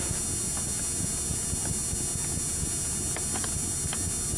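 Steady hiss and low rumble, with a few light clicks about three and a half to four seconds in.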